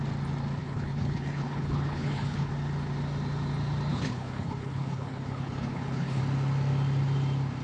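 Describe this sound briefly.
Auto-rickshaw's small engine running as the three-wheeler drives through traffic, heard from inside its open cab. The engine note rises and falls as it speeds up and slows, over road noise and a few sharp rattles.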